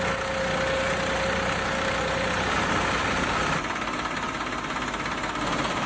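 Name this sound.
tractor engine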